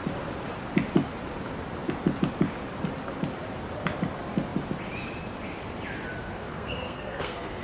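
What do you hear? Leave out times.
Red-necked woodpecker pecking and chiselling at a tree trunk, knocking in short irregular clusters, several times. A steady high-pitched insect drone runs underneath.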